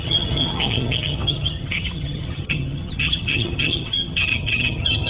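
Small birds chirping: a rapid run of short, high chirps with a few quick falling notes about halfway through.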